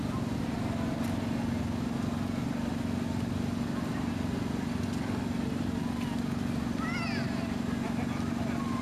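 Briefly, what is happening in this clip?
A small engine runs steadily with a constant low hum.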